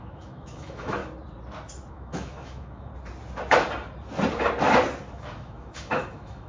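Knocks and clatters of a golf cart's charging plug and cord being pulled out and handled, a few single knocks then a louder cluster of rattling near the middle.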